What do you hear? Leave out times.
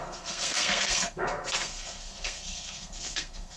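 A sheet of paper being folded and creased by hand: a run of short rustles and crinkles.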